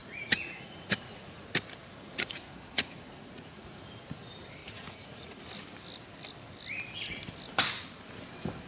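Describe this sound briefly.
Steady high-pitched insect drone that steps up and down in pitch a few times.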